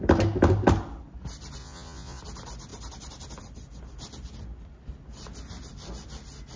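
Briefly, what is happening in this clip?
Rubbing and scraping of nail-stamping tools being wiped and handled on a silicone mat.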